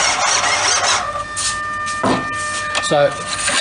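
Radio-control elevator servo buzzing as it drives the elevator through the rotary drive, then a steady high whine as it holds position. A single sharp click a little past two seconds in.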